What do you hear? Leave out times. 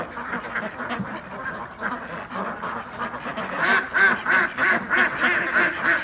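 A large flock of domestic ducks quacking continuously, many calls overlapping into a dense chatter.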